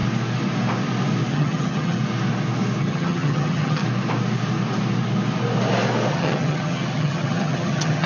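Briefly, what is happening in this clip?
Steady low machine hum.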